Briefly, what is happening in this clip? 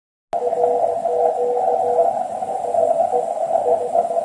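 QRP Labs QCX transceiver's receiver audio: a Morse code (CW) signal, a thin tone keyed into dots and dashes, over a steady hiss of band noise in the narrow CW filter.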